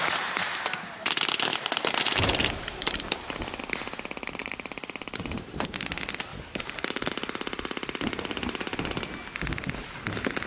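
Blank-firing machine guns in long rapid bursts, several overlapping, with scattered single gunshots between the bursts.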